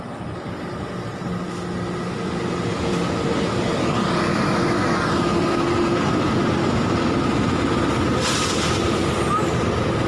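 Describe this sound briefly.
Diesel-hauled passenger train of the Pangrango service passing close by, its locomotive and coaches rumbling past.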